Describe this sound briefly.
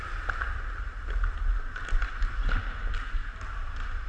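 Inline hockey skate wheels rolling on a plastic tile rink floor: a steady whirring hiss, with a low wind rumble on the microphone. Scattered sharp clacks of sticks and puck.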